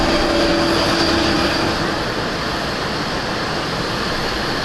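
Boeing 777 jet engines at climb power as the airliner climbs away after takeoff: a steady roar carrying a low hum and a high whine. About two seconds in, it fades to a quieter, even rush of jet noise.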